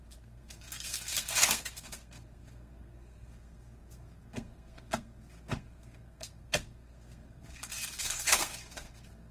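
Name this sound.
card pack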